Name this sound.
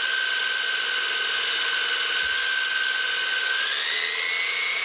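electric motor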